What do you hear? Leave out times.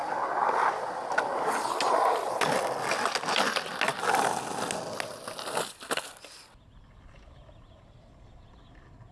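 Skateboard wheels rolling fast on pavement, with many sharp clicks along the way.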